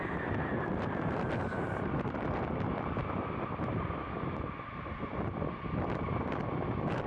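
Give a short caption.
B-52H bombers' TF33 turbofan engines running as the bombers taxi.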